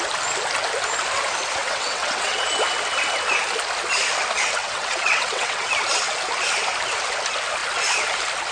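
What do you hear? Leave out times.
A steady rushing noise like running water.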